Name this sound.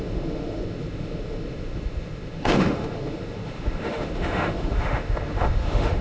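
gunshot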